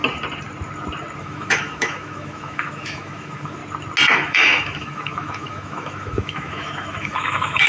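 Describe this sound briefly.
Steel spoon clinking and scraping against an aluminium pot while a thin coconut-milk stew is stirred.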